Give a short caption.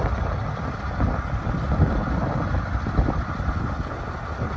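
Truck crane's diesel engine running as the crane is driven in reverse.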